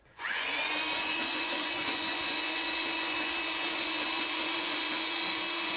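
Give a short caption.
Handling noise with one sharp knock.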